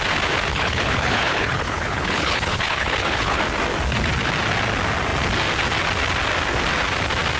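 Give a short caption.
A continuous, loud rumbling rush of noise with a heavy low end and no tune or rhythm, swelling and easing only slightly.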